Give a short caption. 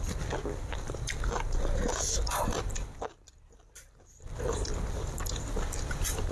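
Close-up crunching bites and chewing of raw vegetables, a dense run of irregular crisp crackles.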